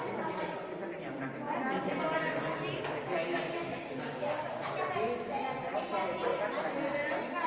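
Children's voices chattering over one another while they work at tables, with a few small knocks and clicks from handling bottles and pens.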